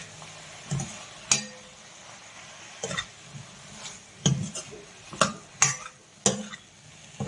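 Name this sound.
stirring spoon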